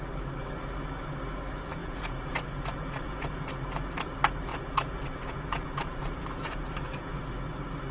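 A deck of tarot cards being shuffled in the hands: a run of light, irregular snapping clicks from about one and a half seconds in until near the end. A steady low hum lies underneath.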